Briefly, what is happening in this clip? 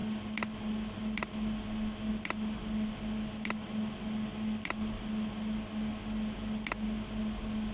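Computer mouse clicks.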